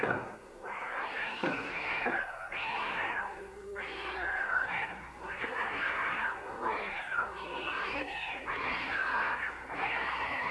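Several cats yowling and caterwauling at once, overlapping cries that keep bending up and down in pitch.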